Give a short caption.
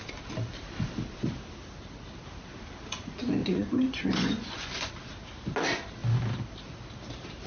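Handling sounds at a craft table: paper rustling and small objects tapping and clicking on the mat.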